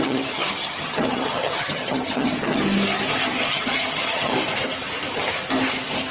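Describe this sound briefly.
Thick spice paste with sour yogurt sizzling over a low flame in a nonstick kadai, while a wooden spatula stirs it and scrapes the pan in irregular strokes.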